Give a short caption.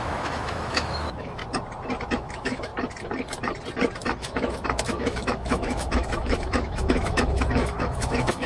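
A steady engine hum and mechanical clicking while a tipped-over mini tractor is dragged upright and out of the mud.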